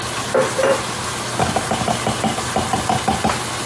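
Small kitchen items being handled at the counter: two knocks about half a second in, then a quick run of about a dozen short, lightly ringing clicks. Vegetables sizzle faintly in the frying pan underneath.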